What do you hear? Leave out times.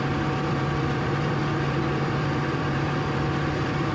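Tractor engine running at a steady, unchanging speed.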